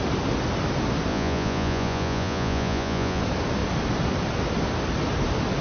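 Steady, even hiss of room tone and microphone noise, with no distinct event standing out.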